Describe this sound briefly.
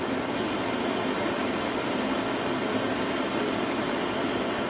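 Gas blowtorch flame burning with a steady, unbroken hiss.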